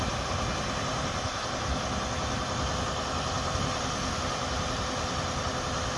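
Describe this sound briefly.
Diesel engine of a boom crane truck running steadily as it powers the crane holding a roof truss.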